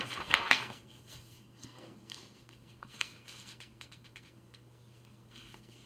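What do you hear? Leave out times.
A sheet of paper being handled and folded on a tabletop.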